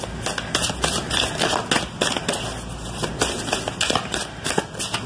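A tarot deck being shuffled by hand: soft, irregular card flicks and slides.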